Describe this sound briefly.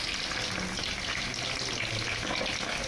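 Pieces of fish frying in hot oil in a wok: a steady sizzling crackle with frequent sharp spattering pops.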